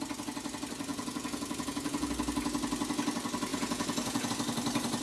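Small model steam engine running steadily on steam, its exhaust beating in a quick, even rhythm of many strokes a second over a steady hiss.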